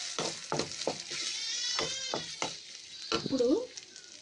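Chopped boiled chicken frying in oil in a pan, stirred with a spatula: a light sizzle with sharp taps and scrapes of the spatula against the pan, the sizzle dying down over the last second or so.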